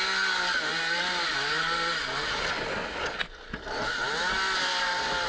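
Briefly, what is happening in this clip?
Two-stroke gas chainsaw running hard, cutting through dry palm fronds and frond bases.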